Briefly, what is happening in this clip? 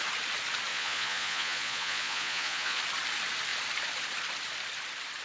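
A thin waterfall splashing down a rock face: a steady hiss of falling water.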